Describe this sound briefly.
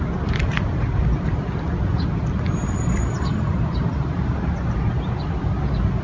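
Steady low background rumble with a few faint, short high chirps scattered through it.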